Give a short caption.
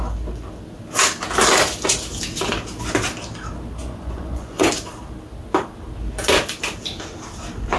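Plastic vacuum parts and cardboard packaging being handled: scattered clicks, knocks and rustles as pieces come out of the stainless-steel drum and a small cardboard box is turned over.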